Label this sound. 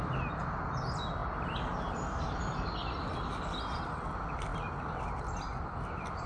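ambience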